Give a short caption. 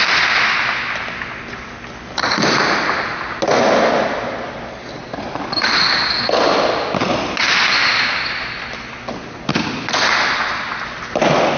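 Hard jai alai ball (pelota) being played with wicker cestas in an indoor court.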